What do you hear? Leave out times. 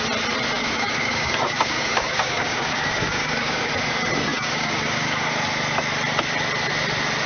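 A steady machine running.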